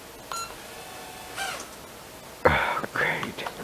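A man's brief wordless vocal sound, the loudest thing here, about two-thirds of the way in, after two short faint beeping tones.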